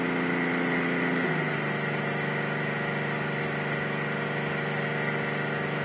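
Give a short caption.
Brushless DC servo motor running under field-oriented current control, giving a steady whine of several tones.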